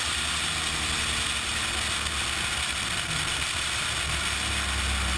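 Toyota Supra's 2JZ straight-six running at low, steady revs as the car rolls along, under a rush of wind over the side-mounted camera. The engine gets louder about two-thirds of the way through.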